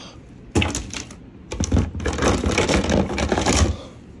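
Plastic toy train track pieces clattering and clicking against each other as they are handled and set down. There are two spells of rapid clicks, a short one about a second in and a longer one of about two seconds.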